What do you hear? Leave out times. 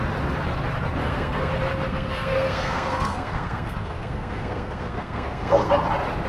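Light road traffic: a steady low rumble of engines and tyres from a few cars and motorbikes on a wide road.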